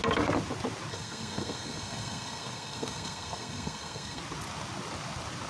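Steady outdoor wind-and-water noise over a pond. About a quarter second in there is one brief, sharp, pitched sound, the loudest thing heard, from an unidentified source.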